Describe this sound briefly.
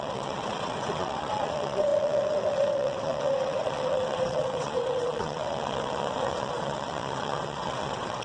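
Fire engine idling steadily close by.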